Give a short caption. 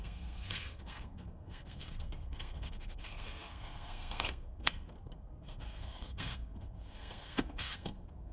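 Snap-off utility knife blade slicing and scraping through expanded polystyrene foam in short, irregular strokes, with a few sharper clicks as cuts finish.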